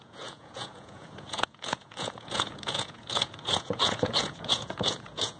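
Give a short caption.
Scales being scraped off a fresh flathead fish with a blade.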